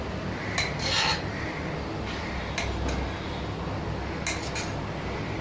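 Metal spoon clinking and scraping against a metal pot and a steel-lined container as syrup-soaked gulab jamuns are scooped out one at a time. It makes a few scattered light clinks over a steady low hum.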